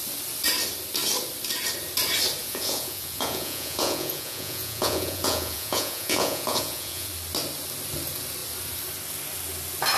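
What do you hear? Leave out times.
Food sizzling in hot oil in a cooking pan.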